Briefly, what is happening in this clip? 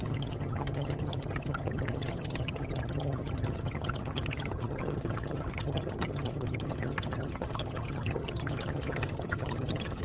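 Steady bubbling of liquid in a cauldron, with many small pops scattered throughout over a low, even rumble.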